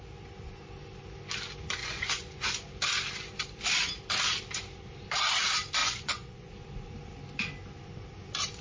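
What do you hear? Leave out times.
A spatula stirring sea snails in a metal wok, their shells clacking against the pan and each other.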